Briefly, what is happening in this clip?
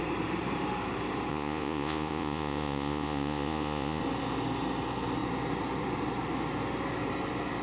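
Tracked JCB excavator's diesel engine running steadily while it digs and loads a tipper truck, with a steady hum from the machine throughout.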